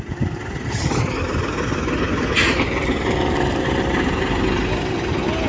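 Large truck's diesel engine running steadily, with two short hisses about a half and two and a half seconds in.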